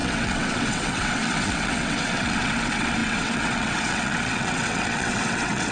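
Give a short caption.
Holmer T4-30 sugar beet harvester's large diesel engine and machinery running steadily.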